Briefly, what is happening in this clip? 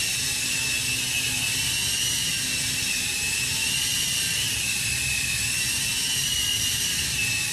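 Toy remote-control helicopter's small electric motors and rotors whining in flight, a high whine that dips and rises in pitch as the throttle changes.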